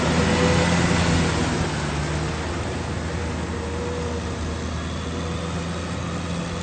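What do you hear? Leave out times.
Tractor engine running steadily under load while its rear rotary tiller churns through a flooded rice paddy.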